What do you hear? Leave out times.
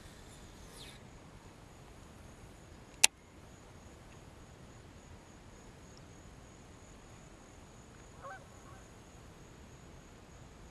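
A quiet background with a faint steady high tone.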